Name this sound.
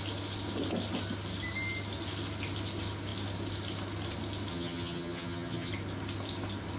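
frying meat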